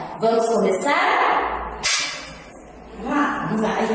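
A woman speaking in short phrases, with one brief sharp click about halfway through.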